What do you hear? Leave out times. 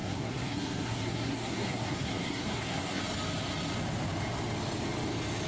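Freight train's lead GE diesel locomotives approaching.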